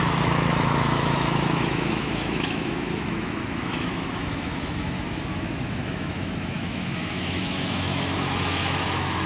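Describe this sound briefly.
Motor-vehicle engine noise, like passing traffic.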